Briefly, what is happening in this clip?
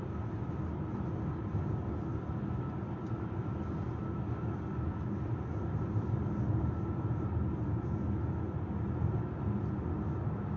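A car driving at road speed.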